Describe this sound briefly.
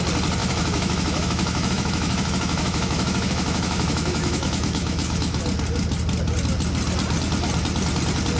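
Miniature hand-built V8 aircraft engine running steadily at one constant speed, driving its propeller.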